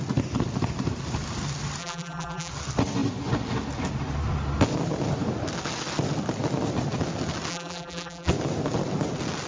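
A Grand Prix 150-shot firework cake firing its finale: a dense, rapid volley of shots and bursting shells, with a few louder bangs standing out. The firing thins out and dies down near the end.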